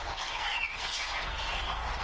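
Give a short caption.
Outdoor ambience: a steady rumble and hiss.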